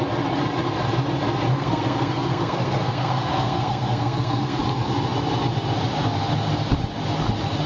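A 300-kilowatt waste-oil burner running steadily, throttled back, with a low steady hum under the noise of the flame. A single short knock comes about six and a half seconds in.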